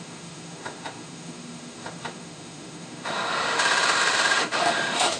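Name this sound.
floppy disk drive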